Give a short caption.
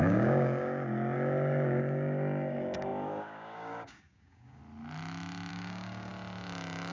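Drag-racing car engine at full throttle: a long stretch of loud, rough, rumbling noise.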